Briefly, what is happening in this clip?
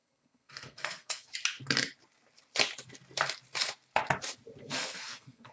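Hands unwrapping and opening a sealed box of hockey cards: a run of short crinkles, rips and rustles of plastic wrap and cardboard.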